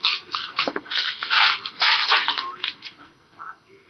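Trading-card packaging being handled and opened: a quick run of crinkling, crackling and tearing noises that stops about three seconds in.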